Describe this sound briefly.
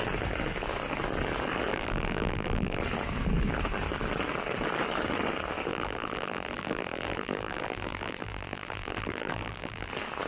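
Steady rain falling, a dense even hiss of drops with many small close ticks, with no let-up.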